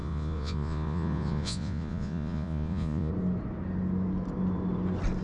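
Steady low mechanical drone like an idling engine, with a few light clicks over it.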